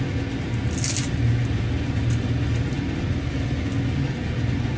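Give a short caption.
A steady low mechanical hum that holds an even level throughout.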